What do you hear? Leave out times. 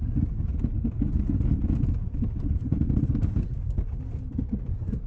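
Low rumble of a Kia Picanto's tyres and suspension on an unpaved gravel road, heard from inside the cabin.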